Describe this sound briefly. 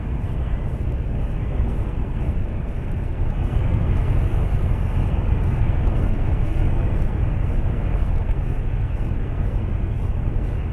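Steady low rumble of a MAN articulated truck cruising at motorway speed: engine drone mixed with road and wind noise, heard from inside the cab.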